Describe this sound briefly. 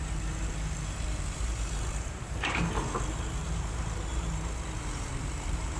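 Caterpillar hydraulic excavator's diesel engine running steadily while its bucket digs into a sand pile.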